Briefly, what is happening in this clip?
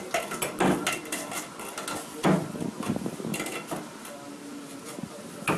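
A cat batting a thin straw around an empty bathtub: irregular light taps, clicks and scrapes of the straw and paws on the tub's hard surface.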